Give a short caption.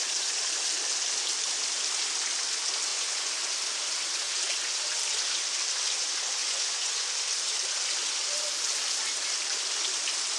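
Heavy rain pouring onto a flooded street, a dense steady hiss of drops striking standing water.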